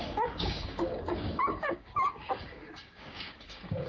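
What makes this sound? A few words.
puppy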